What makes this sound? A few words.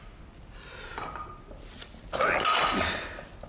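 barbell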